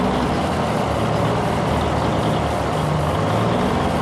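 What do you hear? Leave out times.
Cummins diesel engine of an old Diamond REO dump truck running unevenly on ether (starting fluid) sprayed into its intake, with a heavy low throb. The tank ran dry and the fuel system has lost its prime, so the engine keeps going only on the ether.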